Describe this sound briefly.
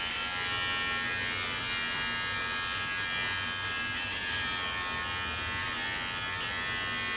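Electric hair clippers running with a steady buzz while cutting short hair.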